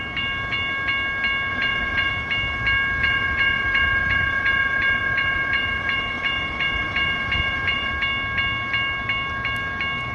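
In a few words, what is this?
railroad bell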